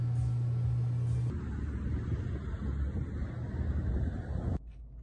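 Motor vehicle noise: a steady low engine hum, which gives way about one and a half seconds in to a broader rumble that cuts off sharply near the end.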